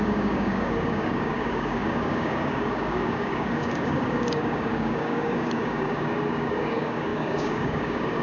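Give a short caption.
Engines of a lifted Cadillac SRX and a lifted Chevy Avalanche running steadily as the two trucks creep forward at low speed.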